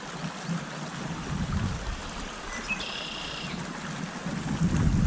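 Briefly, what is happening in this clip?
Trout stream water running steadily.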